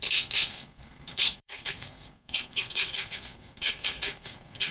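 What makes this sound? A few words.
scratchboard tool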